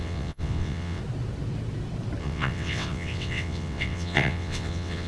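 Chicken soup being ladled into a ceramic bowl: broth pouring and dripping from the ladle, with a few small splashes and taps.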